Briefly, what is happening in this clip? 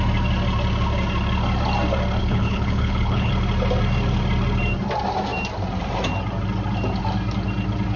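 Diesel engines of a Komatsu D20A bulldozer and a dump truck running under work.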